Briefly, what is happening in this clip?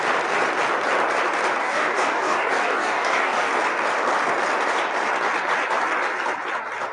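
The last sung chord of a choir dies away.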